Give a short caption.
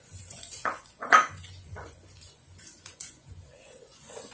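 Chopsticks tapping and clinking against ceramic rice bowls and plates during a meal: scattered light clicks.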